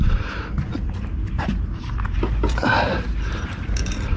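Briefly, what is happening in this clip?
Irregular scrapes, knocks and footsteps on a wooden deck as a carp is hoisted in a mesh weigh sling onto a dial scale hung from a weigh tripod, with some heavy breathing from the lifting.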